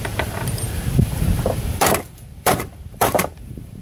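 A light click, then three sharp metal knocks about half a second apart in the second half, as the sheet-metal cover of a DirecTV receiver is struck and worked loose from its chassis.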